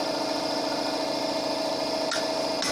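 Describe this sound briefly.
Hammer striking a rusted steel John Deere hitch ball mount.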